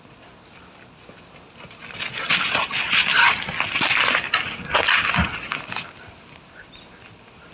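Two puppies play-fighting: scuffling and snarling from about two to six seconds in, loudest near the end of that stretch.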